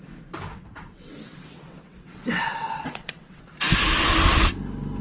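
Workshop handling noises and a few clicks, then a loud hiss of under a second that starts and stops sharply, followed by a steady machine hum.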